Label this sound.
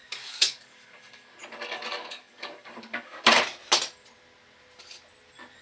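handling noise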